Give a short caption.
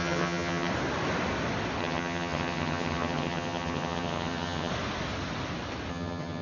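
Ocean surf breaking and washing up a sandy beach.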